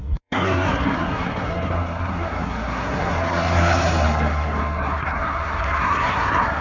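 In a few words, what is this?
car crash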